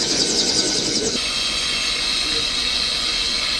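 Steady hiss over a low rumble from a vehicle coming to a stop. About a second in, the rumble drops away and the hiss carries on.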